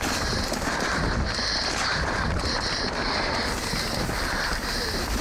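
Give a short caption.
Mountain bike descending a rough, rocky trail at race speed: tyres and frame clattering over rocks with a continuous rumble, and wind buffeting the microphone.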